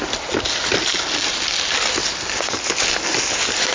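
Footsteps on a forest path: dry leaves and twigs crunching and crackling irregularly underfoot, with a few sharper snaps.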